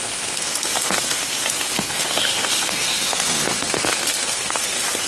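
Steady rain falling, a constant hiss with irregular sharp taps of drops striking close by.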